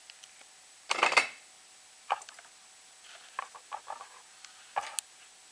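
Scattered light clicks and short rustling bursts of handling on a desk: one rustle about a second in, a sharp click a second later, a quick run of small clicks, and another rustle near the end, over a faint steady high tone.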